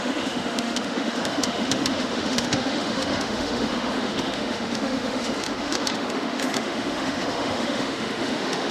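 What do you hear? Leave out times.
G-scale model freight train rolling along garden railway track: a steady rumble of small wheels on rails.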